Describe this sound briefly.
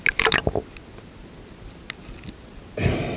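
Underwater handling noise as a speared tilapia is gripped on the spear: sharp clicks and knocks.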